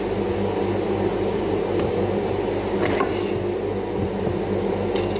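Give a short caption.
Kitchen knife slicing bell peppers on a wooden cutting board: scattered knocks of the blade on the board.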